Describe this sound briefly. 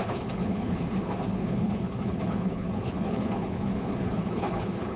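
Class 854 diesel railcar running at speed, heard from the driver's cab: a steady diesel engine drone with wheels clicking over the rails.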